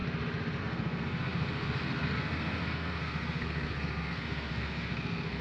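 Heavy diesel engine of a Daewoo excavator running steadily under load as it pulls a log-laden truck, with a fast, even low throb.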